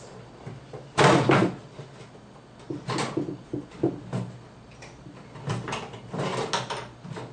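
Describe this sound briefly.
A small wire bird cage clattering and knocking as it is handled and its wooden spacer slats are pulled out and laid on the table, with a few short scraping slides of wood against metal and plastic. The knocks come irregularly.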